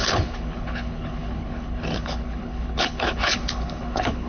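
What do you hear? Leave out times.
Small craft scissors snipping through a sheet of paper.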